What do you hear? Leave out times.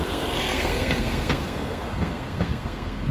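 A motor vehicle driving past on the street.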